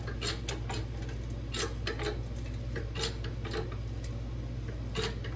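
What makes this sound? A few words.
bottle jack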